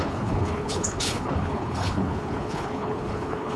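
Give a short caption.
A tram running along its tracks, heard from inside the passenger cabin.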